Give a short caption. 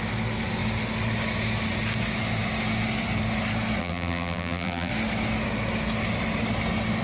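John Deere Turbo 6620 combine harvesting corn: its turbocharged diesel engine and threshing machinery running steadily under load, with a constant low hum.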